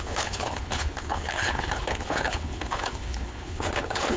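Clear plastic clamshell package being handled and worked open by hand, with scattered crinkles and clicks.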